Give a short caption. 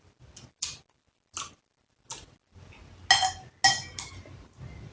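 Metal spoon against a ceramic plate while eating rice and curry: a string of faint separate clicks and taps.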